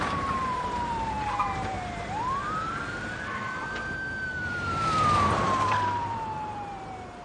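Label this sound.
siren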